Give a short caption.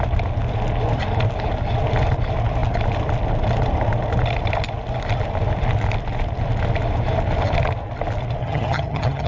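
Constant rumble and rattle of a fast ride over a dirt trail, heard through a camera carried on the ride, with wind buffeting the microphone and frequent sharp clicks and knocks from the bumps.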